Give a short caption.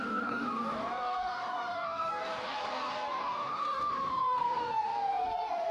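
Fire apparatus sirens wailing, their pitch rising quickly and falling slowly again and again, with more than one siren overlapping. Air horn blasts cut in among them.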